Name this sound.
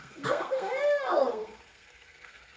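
human voice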